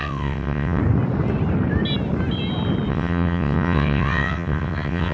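Raised voices of players and sideline spectators shouting and calling during a soccer match, over a steady low rumble of wind on the microphone.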